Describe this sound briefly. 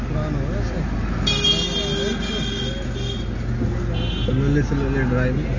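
Steady low hum of a car's engine idling, heard inside the cabin, under quiet murmured voices.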